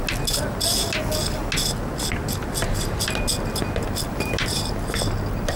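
Light, irregular clicks and clinks of dishes, glass and utensils being handled at a kitchen counter and table.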